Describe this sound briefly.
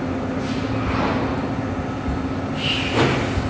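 Automated car-assembly rig lowering a car body onto its engine, drive shaft and suspension: a steady machine hum.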